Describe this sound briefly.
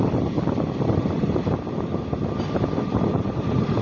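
Passenger train running at speed, heard from an open coach window: a steady rumble and rattle of the coach on the rails, with wind buffeting the microphone.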